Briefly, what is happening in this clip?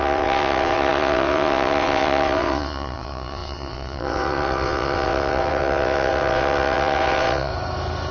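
A lashup of BNSF diesel-electric locomotives working upgrade with a steady heavy rumble.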